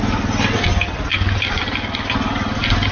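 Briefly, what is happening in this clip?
Bicycle riding along a rough street: a steady low rumble with rattling and clicking from the bike.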